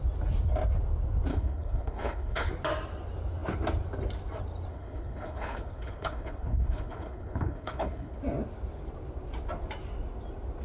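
Small metallic clicks and ticks of a spanner working a copper brake pipe union nut, scattered irregularly with a few sharper ones about two and a half seconds in, over a low steady rumble.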